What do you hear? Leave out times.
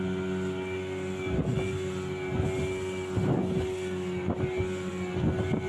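A RIB's engine running steadily at cruising speed, holding one even pitch.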